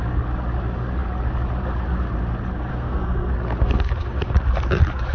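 Outboard motor running at a steady speed as a small boat moves over the water, with the rush of water and wind around it. From about three and a half seconds in, irregular knocks and bumps join in.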